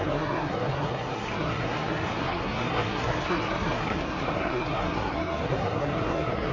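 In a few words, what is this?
jet engine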